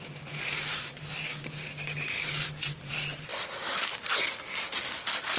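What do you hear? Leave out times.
Knife blade shaving thin curls off a split wooden kindling stick to make a feather stick: a run of repeated short scraping strokes.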